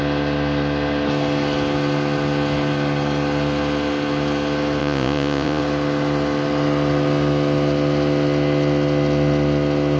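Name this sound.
outboard motor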